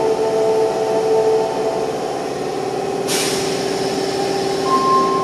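Subway train standing at the platform with a steady electrical hum. About three seconds in comes a short burst of air hiss, and near the end a brief steady high beep.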